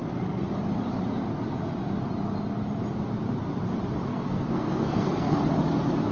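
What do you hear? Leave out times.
Diesel locomotive engine running steadily as a passenger train pulls slowly into the station.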